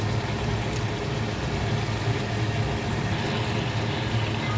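Steady low hum with a light hiss from mutton cooking in oil in a non-stick kadai on the stove.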